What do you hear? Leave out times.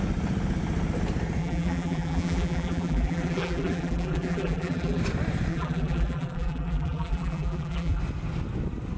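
Kobelco 7055 crawler crane's diesel engine running steadily under load as it hoists a long rebar cage upright.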